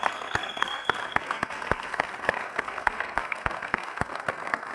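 Studio audience applauding: many hands clapping, thinning toward the end, with a high steady tone over the first second and a half.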